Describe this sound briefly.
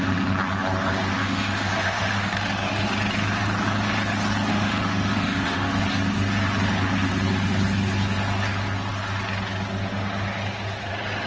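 Light helicopter running.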